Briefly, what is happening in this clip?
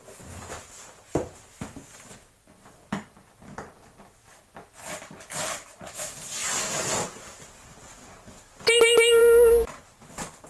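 Hands opening a cardboard shipping box: flaps pulled open and packing paper rustling and crackling, with many small knocks and clicks.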